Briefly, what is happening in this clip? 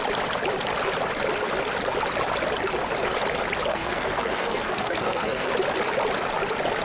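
Running water, a steady bright rush with no swell, break or change.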